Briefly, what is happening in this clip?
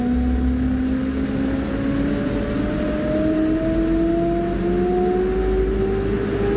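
Mobile crane's engine running as the crane drives, heard from inside the cab.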